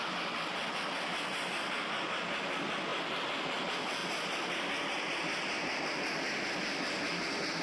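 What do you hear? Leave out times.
Steady rushing road and wind noise from a car driving along a highway, with a working steam locomotive running alongside on the parallel track.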